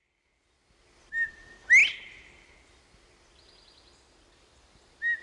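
Northern bobwhite quail giving its two-note 'bob-white' whistle twice, a few seconds apart: each time a level note, then a sharp rising whistle that trails off.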